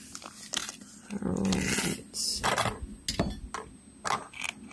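Foil trading-card booster pack being handled, its wrapper crinkling in a series of short, irregular crackles and taps.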